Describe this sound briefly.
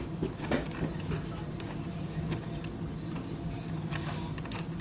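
Plastic parts of a hand-cranked 3D-printed toy crane clicking and ticking faintly as its hoist winch is turned and the container is lifted.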